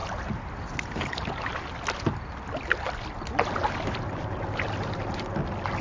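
Kayak paddling: the paddle blades dipping into calm water, with scattered short splashes and light knocks every second or so.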